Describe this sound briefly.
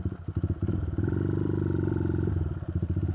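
Motorcycle engine running as the bike is ridden over a rough dirt and gravel road. The engine note swells several times, and there are rattles and knocks from the bumps.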